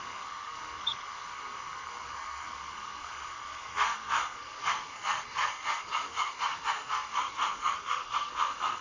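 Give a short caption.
Garden-scale model steam locomotive standing with a steady hiss.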